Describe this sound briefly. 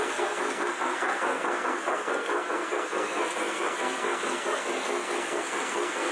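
Lionel O-gauge model trains rolling past on plastic-roadbed track: a steady clatter of wheels over the rail joints.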